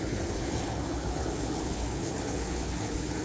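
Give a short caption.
A pack of dirt late model race cars' V8 engines running hard at racing speed, a loud, steady wall of engine noise with no break.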